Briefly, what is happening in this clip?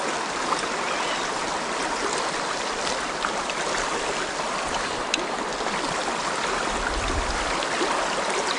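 Shallow river running steadily over a stony bed.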